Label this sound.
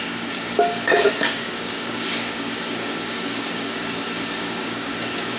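spray gun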